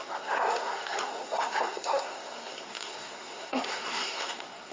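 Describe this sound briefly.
Close-up eating sounds of fried barbecue ribs: crunchy bites into the crisp coating and wet chewing.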